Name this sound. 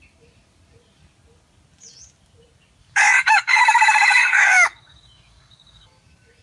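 rooster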